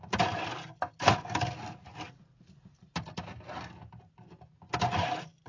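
Tech Deck fingerboard's small wheels rolling across a plastic ramp in a few short runs, with several sharp clacks of the board striking the ramp and rail.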